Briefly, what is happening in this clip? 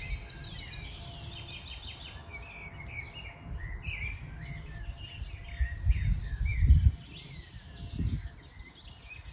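Songbirds chirping and singing, several voices overlapping in quick high twitters. A few low rumbles come through.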